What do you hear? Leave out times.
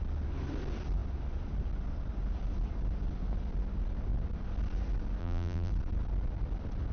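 Steady, loud rumble of wind and road noise from a minibus driving fast, picked up by a camera mounted outside its windscreen.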